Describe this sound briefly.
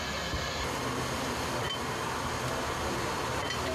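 Steel coal shovel scraping and clanking against coal and the steel footplate as a fireman fires a steam locomotive.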